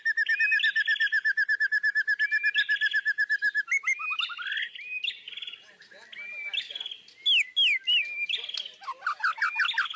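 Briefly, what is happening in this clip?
Birds chirping and trilling.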